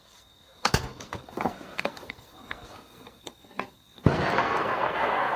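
A few sharp metallic clicks and knocks as an AR-style rifle is loaded and readied on its bipod, then, about four seconds in, a single loud rifle shot with a long fading tail.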